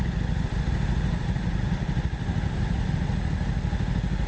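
Motorcycle engine idling steadily, with a fast low throb.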